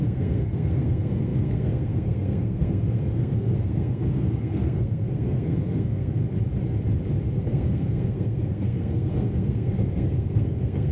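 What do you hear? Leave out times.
Steady cabin noise inside a Boeing 747-8 airliner in flight: a loud, even low rush of airflow and engine noise with a faint steady high tone.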